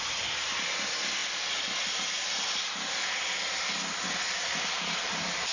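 Steam locomotive moving off slowly with its cylinder drain cocks open: a loud, continuous hiss of escaping steam, with faint regular exhaust beats about twice a second underneath.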